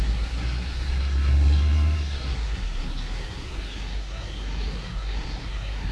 all the mornings of the ... - jun 2 2013 sunday 08:46